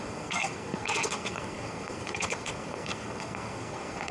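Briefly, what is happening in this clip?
A cat calling in a string of short, irregular chirps and meows, a few of them longer.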